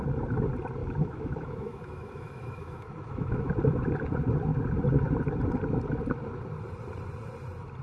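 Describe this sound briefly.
A scuba diver breathing through a regulator underwater.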